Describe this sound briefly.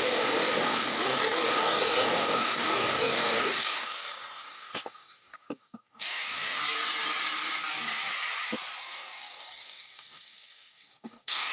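Corded jigsaw cutting a circular hole in plywood.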